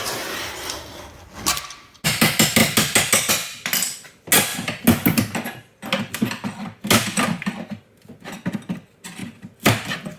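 A metal knife scraping along the caulk seam of a laminate countertop, then a metal prying tool clattering against the countertop edge in quick runs of sharp knocks as the top is worked loose, with one harder knock near the end.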